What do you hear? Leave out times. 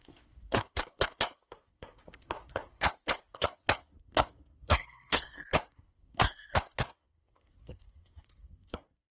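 Pistol shots fired in fast pairs and strings, with short pauses between groups as the shooter moves between firing positions.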